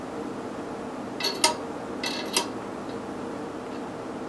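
Quarter-inch steel BBs dropped one at a time into an upright aluminum magazine tube, each landing as a quick cluster of metallic clicks. Three drops: about one and a half seconds in, about two and a half seconds in, and near the end.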